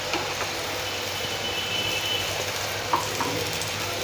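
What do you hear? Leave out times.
Kothimbir vadi, coriander and gram-flour squares, sizzling steadily as they shallow-fry in a little oil in a nonstick pan. A couple of light spatula taps come as the pieces are turned over.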